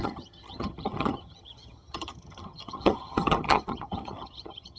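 Metal clanks, knocks and scrapes as a solar LED light fixture is slid onto the end of an aluminium pole arm and handled, a series of separate knocks spread out with scraping between them.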